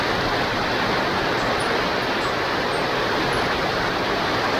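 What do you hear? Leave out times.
Steady, loud rain: an even, dense hiss with no let-up.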